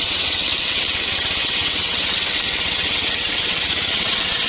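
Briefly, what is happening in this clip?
Homemade circular sawmill running steadily, its large blade ripping a teak log lengthwise.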